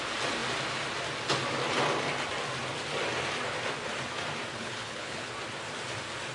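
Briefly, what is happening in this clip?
HO-scale model freight wagons rolling past on the track: a steady rushing rattle of the wheels on the rails.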